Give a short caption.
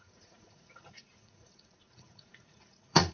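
Wooden spatula stirring thick curry gravy in a pressure cooker pot: faint wet squishing and small ticks.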